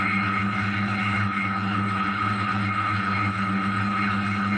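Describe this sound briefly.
DJI F550 hexacopter's six electric motors and propellers running steadily in flight, a constant whine of several tones over a deep hum, heard from the camera mounted on the craft.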